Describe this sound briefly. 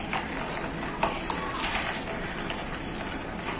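Rice-flour fritters (chaula bara) frying in well-heated oil, a steady light sizzle with small crackles as fresh fritters go into the pan.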